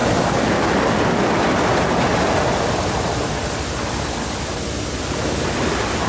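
Steady hiss of a VHS security-camera recording. About a half to two and a half seconds in it swells into a louder rushing sound.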